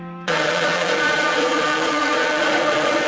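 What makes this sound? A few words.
CNC router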